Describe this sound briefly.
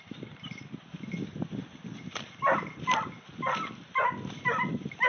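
Hunting hound giving tongue while trailing wild boar scent.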